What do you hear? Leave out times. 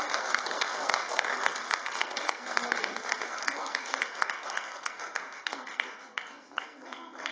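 Applause.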